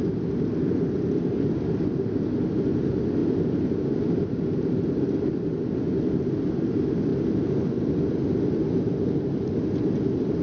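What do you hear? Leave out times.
Steady cabin noise of a Boeing jet airliner climbing after takeoff: the engines and rushing airflow heard from inside the cabin, a dense low rumble that holds an even level.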